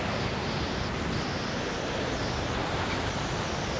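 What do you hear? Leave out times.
Steady rush of airflow buffeting a wingsuit flyer's camera microphone in freefall: a loud, even wind noise that rises and falls slightly.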